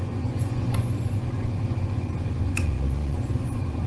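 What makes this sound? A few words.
mouse click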